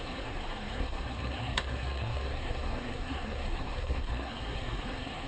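Steady car engine and road noise of a moving car, a low rumble with a faint steady hum over it, and a single light tick about one and a half seconds in.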